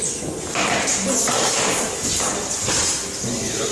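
A few light knocks and rustles of containers being handled on a table, about one a second, over faint murmuring voices.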